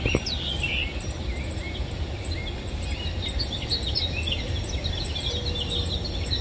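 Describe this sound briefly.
Outdoor ambience of many birds chirping and calling at once, in short overlapping chirps, over a low steady rumble.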